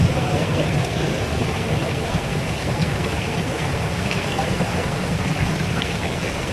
Anykščiai, Lithuania, spring river - spring river
River Sventoji, near Puntukas mythological stone. Watercourse is still frozen on this place, however you may hear how ice cracks under the spring sun